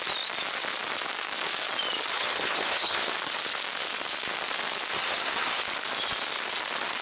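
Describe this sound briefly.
A homemade launcher box of bottle rockets going off en masse. A few pops and whistles come first.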